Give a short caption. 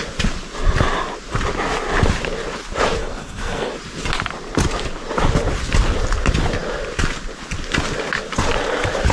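Footsteps of a hiker climbing a rocky forest trail: irregular knocks and scuffs of boots on rock and gravel, at an uneven pace.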